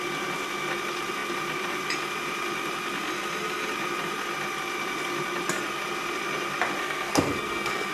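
Electric stand mixer running steadily with an even motor hum as its beater whips egg yolks and sugar in a stainless steel bowl. There are a few light clicks, and a sharper knock near the end.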